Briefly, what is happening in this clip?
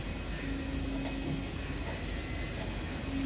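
CNC flatbed knife cutting machine cutting blind fabric.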